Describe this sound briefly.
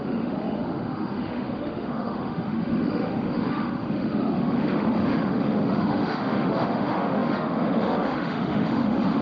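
A light piston aircraft engine idling steadily.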